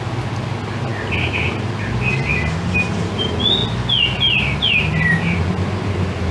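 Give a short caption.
Yellow oriole singing: two phrases of short whistled notes, several sliding down in pitch.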